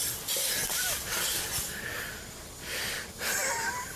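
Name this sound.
trash bag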